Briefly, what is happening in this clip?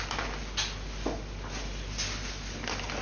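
Plastic packaging crinkling in irregular rustles as shio kombu (salted kelp) is shaken from its packet into a plastic cooking bag.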